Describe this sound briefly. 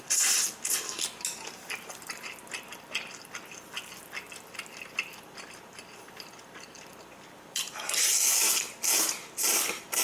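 Close-miked eating: a person chewing spicy mixed noodles with young radish kimchi in small wet clicks, broken a few times by bursts of loud noodle slurping.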